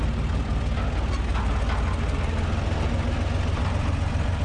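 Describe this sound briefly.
Tractor diesel engine running steadily under way, heard loud from inside the cab.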